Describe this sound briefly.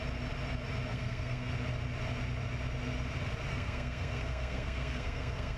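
Radial engine of an open-cockpit biplane running steadily in flight, with a constant rush of air past the wing-mounted camera.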